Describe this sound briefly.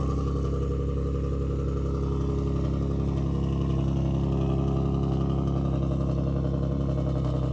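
Tuned Infiniti G37's V6 engine idling steadily while it warms up from a cold start.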